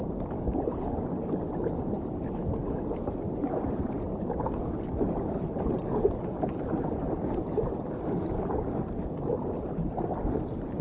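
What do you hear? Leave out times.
Water sloshing and gurgling against a sit-on-top kayak's hull as it is paddled across a choppy sea, with irregular small splashes and knocks from the paddle.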